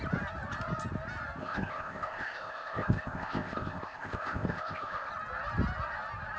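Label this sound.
geese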